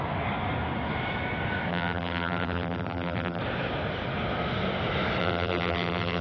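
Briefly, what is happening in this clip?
Airbus A380's four Rolls-Royce Trent 900 jet engines on final approach, a rumble with a whine that wavers up and down in pitch, growing steadily louder as the airliner nears and passes overhead.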